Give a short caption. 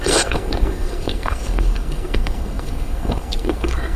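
Close-miked wet chewing of soft braised pork belly, with many small mouth clicks and smacks.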